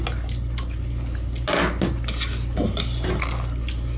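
Metal tongs and utensils clinking against ceramic bowls and dishes, with one loud clatter just under two seconds in and lighter clicks after it.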